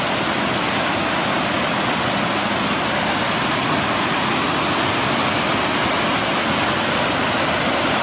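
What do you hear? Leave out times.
Small stepped waterfall pouring over rock ledges into a pool: a steady, unbroken rush of falling water.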